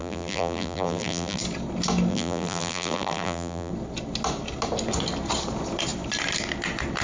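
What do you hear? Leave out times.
LEGO plastic bricks clicking and clattering as pieces are handled and pressed together onto a model, in scattered sharp clicks, some in quick runs.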